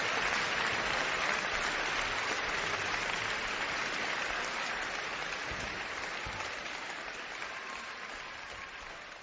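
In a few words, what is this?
audience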